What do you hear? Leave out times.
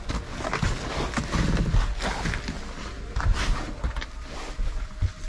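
Footsteps scuffing and crunching over debris and litter, with scattered knocks and thumps as people step through a cluttered doorway into a small room.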